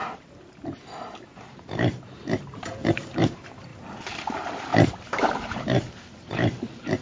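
Wild boar grunting repeatedly, short grunts at irregular intervals.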